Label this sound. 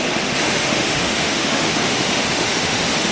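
river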